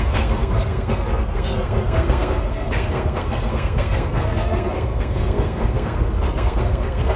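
Ride noise heard from inside a caboose: a steady low rumble of the train rolling along the track, with scattered wheel clicks and rattles from the car.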